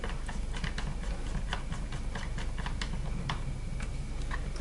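Small screwdriver driving screws back into a laptop's plastic bottom case: a run of faint, irregular clicks and ticks as the bit turns and seats in the screw heads.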